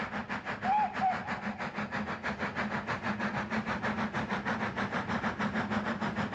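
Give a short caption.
Midland 4F 0-6-0 steam locomotive approaching under power, its rapid exhaust beats growing steadily from faint to loud as it nears.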